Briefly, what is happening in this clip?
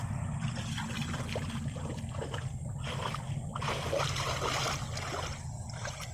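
Hands sloshing and splashing through shallow muddy water, with irregular small splashes and trickles as the mud is felt through for fish.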